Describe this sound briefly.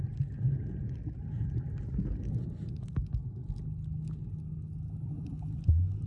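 Underwater sound picked up by a submerged camera.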